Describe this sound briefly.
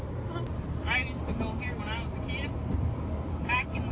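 Steady low rumble of road and wind noise inside the cabin of a moving car, with voices heard indistinctly now and then.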